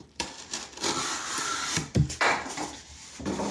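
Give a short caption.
Foam board being handled at a table.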